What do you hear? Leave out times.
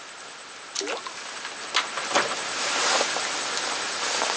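Scattered sharp clicks and light rustling from someone moving about and handling gear in the dark.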